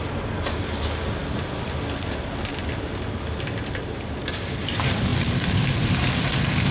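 Hot oil sizzling and crackling in a frying pan as starch-coated fluke pieces are laid in. The sizzle grows louder and more crackly a little past halfway, as more pieces go into the oil.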